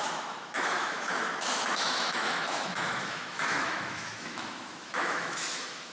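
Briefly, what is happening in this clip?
Table tennis rallies.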